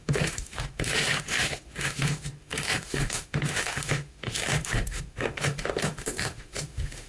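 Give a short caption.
Clear pink slime full of foam beads being poked, pressed and squeezed by hand, giving a dense, uneven run of sticky pops, clicks and crackles.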